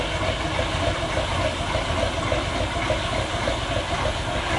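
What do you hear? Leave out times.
Small diesel shunting locomotive's engine running steadily, with a fast, even exhaust beat over a low rumble.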